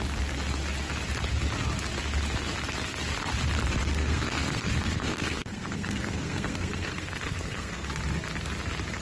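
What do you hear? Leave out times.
Steady rain falling.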